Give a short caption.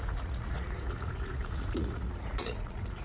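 Tomato-onion masala gravy simmering and bubbling in a pan, with a steady low hum underneath.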